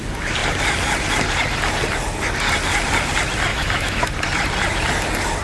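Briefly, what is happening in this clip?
Steady wind buffeting on the microphone and water splashing while a hooked redfish is fought on rod and reel.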